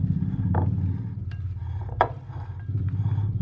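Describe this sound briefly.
Hands kneading raw mutton with sliced onions and spice paste in a bowl: repeated wet squelching and squishing over a low rumble.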